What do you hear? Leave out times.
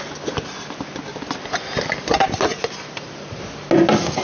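Handling noise from a vintage Gucci gold-tone metal cigarette case being turned over and opened on a wooden table: scattered clicks, taps and rubbing scrapes.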